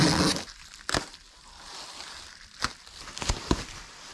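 Packing tape ripped off a cardboard shipping box in one loud burst, followed by scattered clicks and knocks of the box being handled and the crinkling of bubble wrap being pulled open near the end.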